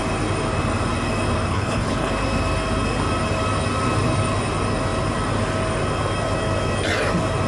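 Steady drone of jet airliner machinery on the apron, with several held whining tones over it. One sharp thump comes near the end.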